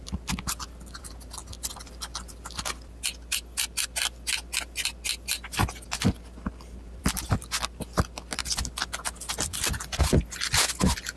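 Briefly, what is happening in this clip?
Prepreg carbon fiber fabric being handled, pressed down and trimmed by gloved hands.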